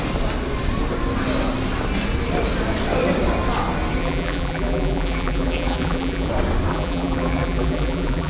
walking in the Station, To the station platform